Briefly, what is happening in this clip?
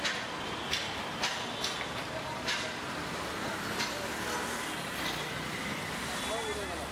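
Road traffic on a busy city street: buses, cars and auto-rickshaws running past in a steady rumble, with people's voices in the background and scattered sharp knocks or clicks.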